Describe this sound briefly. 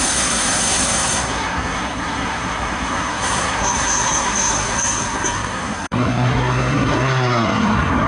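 Sheffield Supertram tram on street track.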